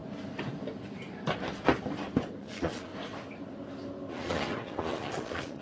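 A few sharp knocks and scrapes of people clambering over cave rock, clustered about one and a half to two and a half seconds in with the loudest near the middle of that run, followed by scratchy scraping around four and a half seconds in.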